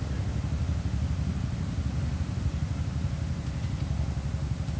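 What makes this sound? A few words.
ATV engine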